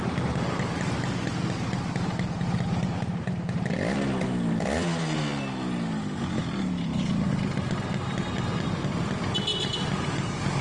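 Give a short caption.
Yamaha RX100's single-cylinder two-stroke engine idling.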